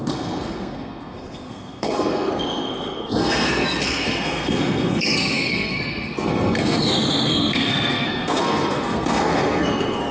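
Tennis rally on an indoor court: racket strikes on the ball and ball bounces, a sharp knock every second or so, each ringing on in the reverberant hall. Short high squeaks of tennis shoes on the court come in between.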